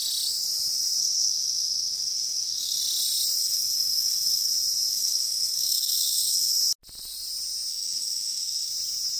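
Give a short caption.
Steady high-pitched chirring of insects in the grass, swelling now and then.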